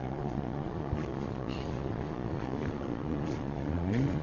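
Closed-house poultry shed's large exhaust blowers running, a steady low rumble and hum. A short rising sound comes near the end.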